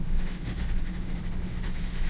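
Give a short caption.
Pencil writing on paper on a clipboard: a run of irregular, scratchy strokes.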